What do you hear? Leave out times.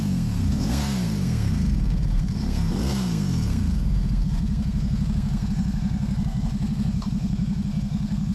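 Ducati Supersport S's 937cc L-twin engine through its stock twin-tip exhaust, idling between quick throttle blips.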